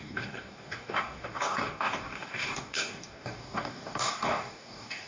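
Steel angle legs of a table-saw stand clanking and rattling as they are handled and fitted against the saw's body: a string of irregular knocks and clicks, the sharpest about three seconds in and the loudest about four seconds in.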